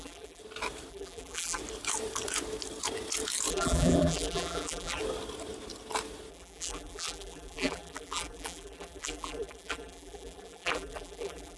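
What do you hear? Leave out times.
Close-miked eating sounds.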